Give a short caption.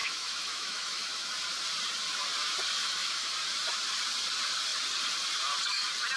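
Steady rushing noise of river water and wind on a moving open tour boat, with a few sharp clicks.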